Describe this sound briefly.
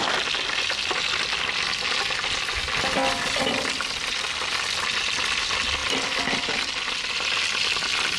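Whole turkey roasting over a burning charcoal fire in a kettle grill.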